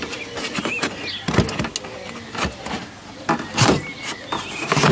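Rubber dust cover being pulled off the back of a Nissan Primera P12 headlamp: rubbing and scraping of rubber on the plastic housing, with several short sharp pops, the loudest near the end.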